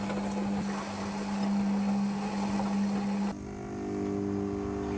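Front-loading washing machine running a short wash, its motor humming steadily as the drum turns. About two-thirds of the way in, the sound changes abruptly to a quieter, steady electrical hum made of several tones.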